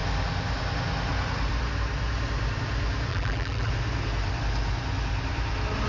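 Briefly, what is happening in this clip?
New Holland L521 combine harvester's Fiat diesel engine running steadily, heard from inside the cab.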